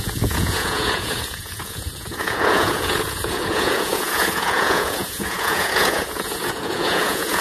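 Hands stirring a tub of small freshwater snails mixed with groundbait, the shells rattling and crackling against each other in uneven swells.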